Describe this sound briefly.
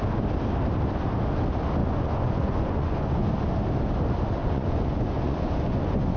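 Steady road noise of a car driving: a low tyre-and-engine rumble mixed with wind noise on the microphone, even throughout with no distinct events.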